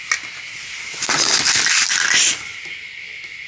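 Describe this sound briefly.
Small plastic rhinestones and crumbly topping being shaken out of containers onto slime: rattling bursts and scattered sharp clicks as the pieces hit the slime and the card beneath it.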